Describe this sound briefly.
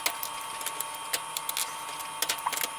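Scattered light clicks and taps of socketed chips being pulled out of a Commodore 64 motherboard and handled.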